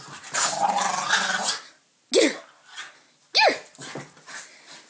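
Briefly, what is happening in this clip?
Two dogs play-fighting: rough growling broken by about six short, sharp barks that drop in pitch.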